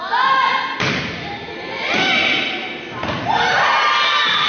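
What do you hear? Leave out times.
A volleyball being struck.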